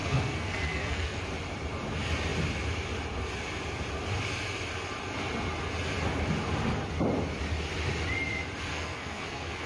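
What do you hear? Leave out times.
Shaft-mucking machinery running at the shaft bottom.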